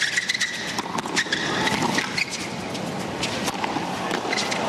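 Tennis shoes squeaking on a hard court, with sharp knocks of ball bounces and racket strikes around a serve.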